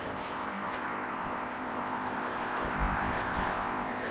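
Road traffic on a busy street: a steady hiss of passing cars' tyres that starts abruptly, with a low rumble about three seconds in.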